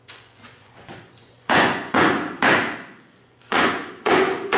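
A hammer striking the top of a wooden chair leg. A few light taps come first, then six sharp blows in two groups of three, each with a brief ring.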